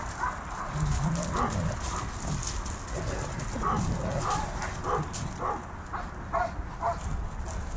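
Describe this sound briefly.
Caucasian Shepherd and Newfoundland dogs in a confrontation, giving short barks, yips and growls.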